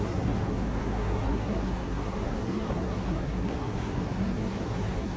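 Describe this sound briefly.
Steady city street noise: traffic rumble mixed with wind buffeting the microphone.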